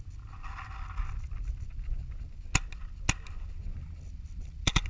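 Paintball markers firing single sharp shots: a few spaced shots from about halfway through, then a quick pair near the end, over a steady low rumble.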